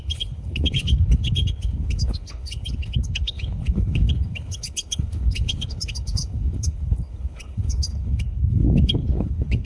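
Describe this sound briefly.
European goldfinch giving rapid runs of short, sharp twittering calls.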